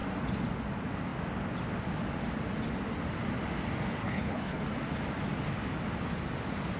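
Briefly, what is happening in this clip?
Steady outdoor background rumble with a few short, high bird chirps now and then.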